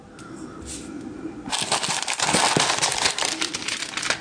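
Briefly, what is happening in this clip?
Brown kraft packing paper rustling and crinkling as hands unwrap it inside a cardboard box.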